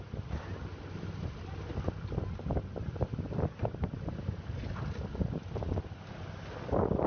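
Open-air tourist train car rolling along, a steady low rumble with irregular rattling and clatter, and wind buffeting the microphone.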